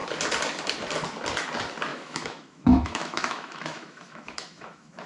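Clear plastic bag crinkling and rustling as it is handled and cut open, with one loud thump about two and a half seconds in.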